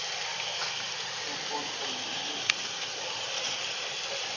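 Steady outdoor background hiss with a faint, high-pitched steady whine over it, and one sharp click a little under three seconds in.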